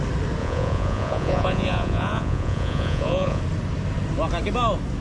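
Steady street traffic rumble, with a voice talking in a few short phrases through the middle.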